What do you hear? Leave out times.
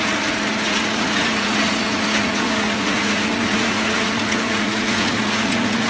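Fully automatic horizontal hydraulic baling press running: a steady, loud machine noise from its motor and hydraulic pump.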